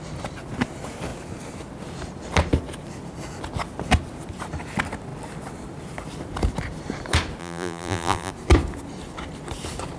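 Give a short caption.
Hands working a vinyl soft top's fabric and plastic retainer strips.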